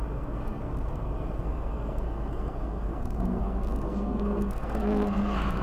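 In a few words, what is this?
car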